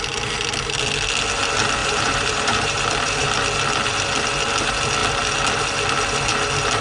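Atlas 10-inch metal lathe running steadily while a threading tool cuts left-hand Acme threads on a 304 stainless steel rod.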